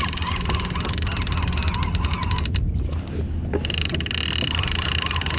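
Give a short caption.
Sea water sloshing and slapping against a plastic kayak hull, with wind rumbling on the microphone and the mechanical whirr and clicking of a conventional fishing reel being cranked against a hooked fish.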